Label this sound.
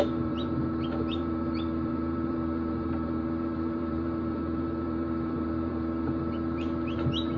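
hatchling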